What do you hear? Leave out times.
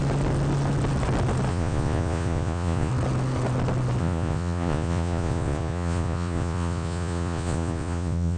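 Snowmobile engine under way, heard from the machine itself.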